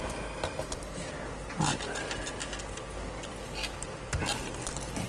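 Scattered clicks and taps of a laptop keyboard being used, with one louder thump a little under two seconds in, over a steady low room hum.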